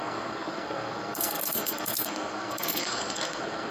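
Plastic food packets crinkling and rustling as a hand rummages through a pantry drawer, with a bag of dried fusilli pasta rattling as it is lifted out. The crackling comes in a cluster of sharp bursts between about one and three seconds in, over a steady low hiss.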